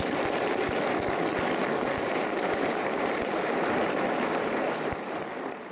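Audience applauding at the end of a lecture: steady, dense clapping that begins to fade in the last second.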